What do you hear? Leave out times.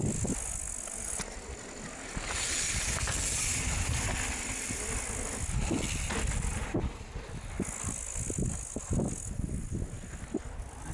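Mountain bike rolling down a loose gravel trail: tyres crunching on gravel, with frequent sharp clicks and knocks from the bike over a steady low rumble.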